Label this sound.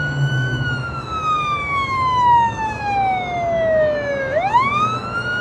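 siren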